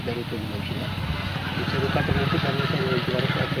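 A man speaking Telugu over a steady low engine rumble, which swells around the middle.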